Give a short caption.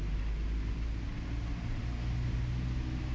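Mazda ND Roadster's inline-four engine and road noise while driving, heard from inside the car.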